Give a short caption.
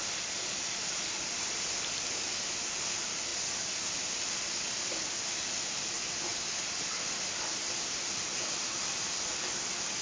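Steady hiss of room tone and recording noise, unchanging throughout, with no distinct sound event.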